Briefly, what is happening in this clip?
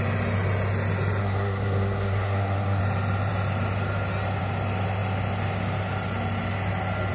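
Crawler excavator's diesel engine running steadily as the machine works the ground.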